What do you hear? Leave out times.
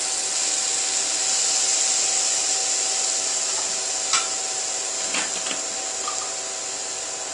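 Diced carrot in a hot non-stick kadai.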